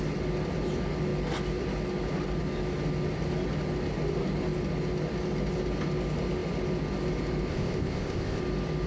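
Airbus A320 cabin noise heard from a window seat over the wing as the jet rolls along on the ground: a steady engine rumble with a few constant tones from the engines at low, unchanging power, and a couple of faint ticks.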